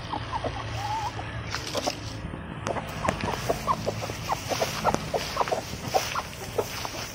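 Aseel chickens clucking: a quick run of short, separate clucks. The clucks get busier and louder from about two and a half seconds in.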